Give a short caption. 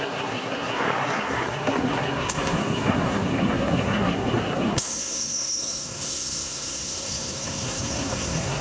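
A diesel truck engine runs.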